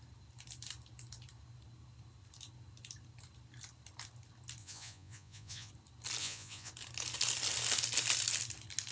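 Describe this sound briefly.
Clear plastic snack wrapper crinkling as it is handled, in three spells of rustling with quieter stretches between, over a faint steady low hum.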